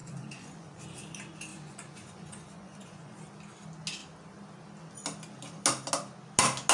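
A knife scraping and ticking around the inside of a fluted metal jelly mould, then the upturned mould knocking against a plate several times to release the jelly, the loudest knocks about six and a half seconds in. A steady low hum runs underneath.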